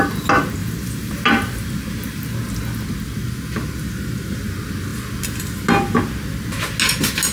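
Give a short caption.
Spatula scraping and knocking against a frying pan as stir-fried food is pushed out into glass containers.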